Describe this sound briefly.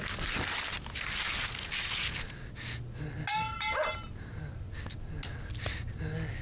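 Boots scuffing and shuffling on a hard tiled floor among scattered paper and cloth, with sharp clicks, clinks and crunching.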